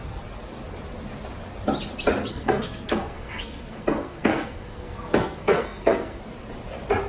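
Footsteps: runs of short, sharp steps, about three a second, over a low steady street rumble.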